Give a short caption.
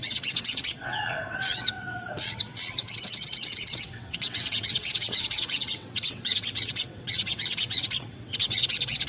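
Male olive-backed sunbird singing.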